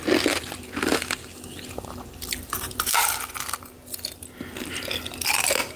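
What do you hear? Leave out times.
Close-miked mouth crunching and chewing of carbonated ice pillows, frozen sparkling water full of bubbles that breaks crisply.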